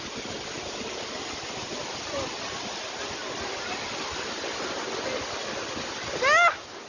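Waterfall pouring as a steady, even rush of water noise. Near the end a person's voice gives a short call rising in pitch, and right after it the water noise suddenly drops.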